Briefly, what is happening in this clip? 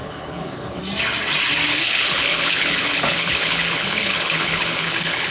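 Chicken fillets sizzling in hot oil in a frying pan.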